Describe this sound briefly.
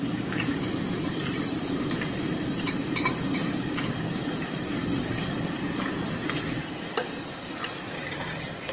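Beef steak sizzling on an electric griddle, with chewing and a few sharp clicks of chopsticks.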